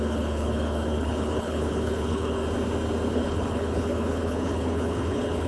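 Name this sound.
scooter engine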